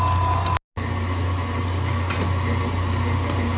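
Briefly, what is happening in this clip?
Electric stand mixer running steadily with a low motor hum, its flat beater creaming butter and sugar in a metal bowl.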